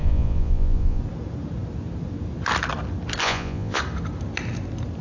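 Four or five faint, short clicks and taps from small objects being handled on a table, spaced about half a second apart. Before them, in the first second, a low rumble fades away.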